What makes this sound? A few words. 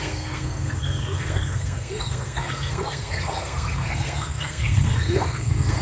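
quail chick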